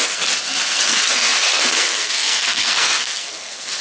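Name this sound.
packaging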